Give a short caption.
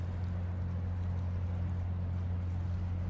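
Steady low drone of a ship's engines.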